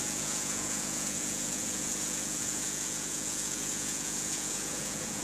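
Tractor-driven multi-crop combine thresher running steadily while threshing groundnuts. It makes a constant engine-and-machinery drone with a strong high hiss from the threshing and cleaning.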